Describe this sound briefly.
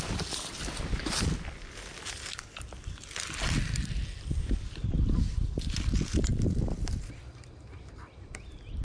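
Wind buffeting a body-worn GoPro microphone, with footsteps and rustling in grass and a few sharp clicks from handling a fishing rod.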